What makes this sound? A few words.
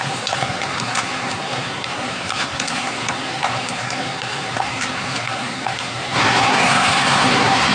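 whisk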